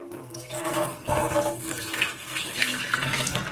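Water poured from a plastic bowl into a stainless steel sink, splashing steadily and getting louder about a second in.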